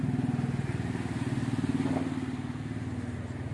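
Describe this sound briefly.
Small motorcycle engine running at low, steady revs.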